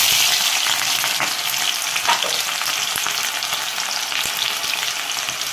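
Sliced onions sizzling in hot mustard oil in an iron kadhai, freshly added: a loud frying hiss that slowly dies down, with scattered pops and the scrape of a spatula stirring.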